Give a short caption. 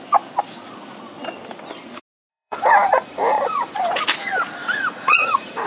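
Young puppies whimpering and yelping in bursts of short, high calls that rise and fall in pitch, with pauses between the bursts.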